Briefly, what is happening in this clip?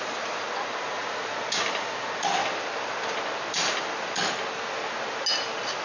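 Chinese cleaver striking roast duck on a thick end-grain wooden chopping block.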